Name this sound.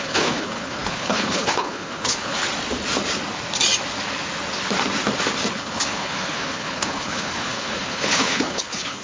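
stir-frying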